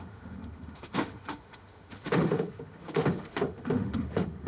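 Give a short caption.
Black plastic windscreen cowl panel on a Nissan Note being pulled up and flexed off its clips.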